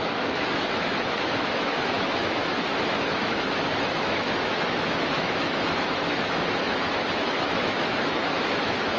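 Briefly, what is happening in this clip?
Heavy rain falling in a steady, even downpour, a dense hiss with no single drops or thunder standing out.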